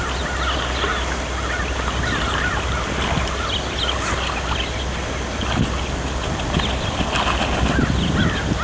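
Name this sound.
waterfowl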